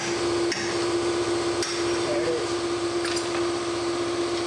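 A few sharp, irregular metal knocks and clanks as suspension parts are handled and worked into place in the wheel well, over a loud, steady mechanical hum.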